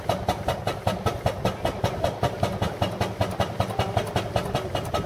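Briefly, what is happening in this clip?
Steam fire engine's steam pump running while it pumps water through the hose.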